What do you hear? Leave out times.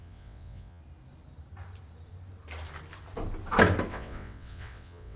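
Small birds chirping repeatedly, in short rising calls.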